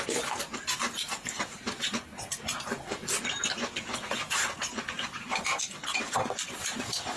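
Close-up eating sounds of two people working through plates of noodles with chopsticks: wet chewing, smacking and slurping as a steady run of short clicks. Near the end comes a longer, hissing slurp.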